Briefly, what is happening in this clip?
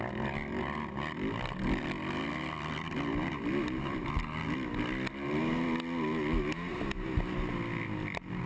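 Kawasaki KFX450R quad's single-cylinder four-stroke engine under race load, its pitch climbing and dropping over and over as the rider accelerates, shifts and lets off, with wind rushing over the on-board camera microphone.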